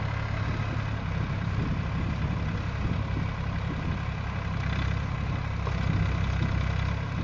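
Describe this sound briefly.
Everun ERE18 1.8-ton mini excavator's engine running steadily while the boom and bucket are worked and the upper house slews.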